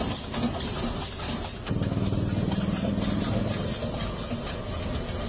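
Street-food wok over a high gas flame: a steady low rushing hum from the burner, with scattered metal clicks of the spatula against the wok.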